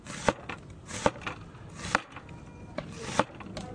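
A broad-bladed kitchen knife slicing a raw onion on a wooden cutting board: slow, even strokes, each a short crunch through the onion ending in a knock of the blade on the board, four in all, about one a second.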